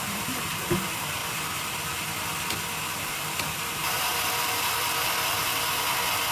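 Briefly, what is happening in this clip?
Large sawmill band saw running, its blade ripping lengthwise through a young pine log on the feed carriage.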